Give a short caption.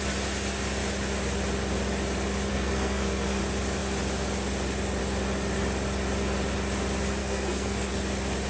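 Large band sawmill running with a constant, steady mechanical hum and low rumble.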